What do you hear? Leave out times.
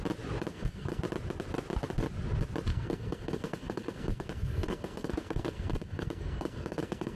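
Fireworks exploding in a dense, continuous barrage of loud bangs, one on top of another with no pause.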